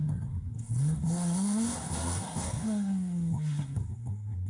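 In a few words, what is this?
jeep engine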